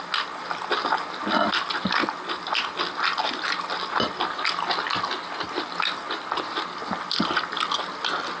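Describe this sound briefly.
Close-miked chewing and wet lip-smacking of a person eating rice and beef tripe by hand, an irregular run of small clicks and smacks.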